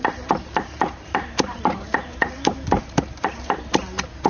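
Steel cleaver chopping garlic on a round wooden chopping block: quick, evenly spaced chops, about four a second.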